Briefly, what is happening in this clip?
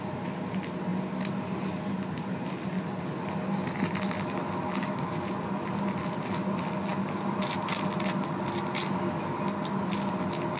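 Orange tabby kitten scuffling with a plush toy on carpet.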